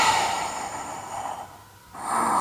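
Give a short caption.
A woman breathing deeply and audibly while holding a yoga bridge pose with her hips raised: about three long breaths.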